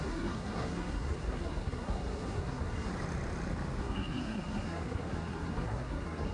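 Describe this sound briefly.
Ride-along sound from a Honda scooter: steady engine, road and traffic noise as it rides.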